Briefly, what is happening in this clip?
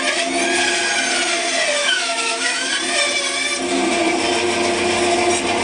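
Bandsaw running and cutting a mahogany piece at a 45-degree bevel: a steady motor hum with a whine that sweeps up and down in pitch as the wood is fed through.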